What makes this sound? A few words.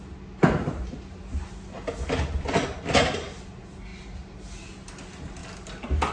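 knocks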